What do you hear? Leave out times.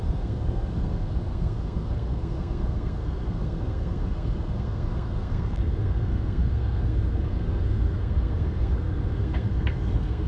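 Steady low hum inside a stationary Saphir Odoriko electric train car.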